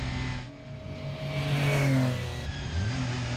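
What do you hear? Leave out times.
Metro 6R4 Group B rally car's 3-litre V6 engine revving hard on track, its pitch climbing and dropping again and again through gear changes and lifts. The sound changes abruptly several times, as the edit cuts between shots.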